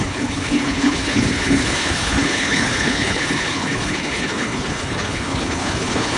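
LNER Hitachi Azuma high-speed train drawing into the platform and slowing, its running noise swelling about half a second in, with a steady low hum and a faint high whine through the middle.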